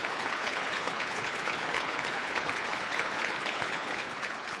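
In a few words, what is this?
audience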